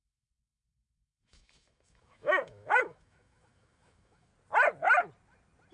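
A dog barking: two quick barks about two seconds in, then a louder pair of barks about four and a half seconds in.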